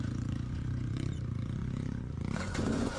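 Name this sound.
dirt bike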